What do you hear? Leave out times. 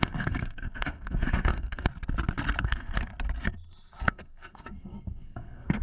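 Close handling noise of the recording camera as it is fixed in place.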